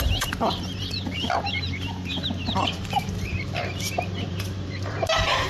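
Domestic hen and chicks clucking and calling as they feed on grain scattered by hand on concrete. There are a few sharp taps near the start and a louder burst near the end.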